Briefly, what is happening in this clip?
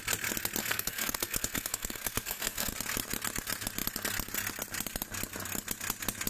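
Small homemade single-cylinder two-stroke model engine of about 12 cm³ running, with a rapid, even firing beat.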